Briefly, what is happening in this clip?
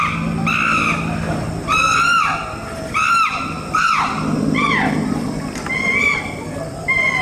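Chimpanzee screaming.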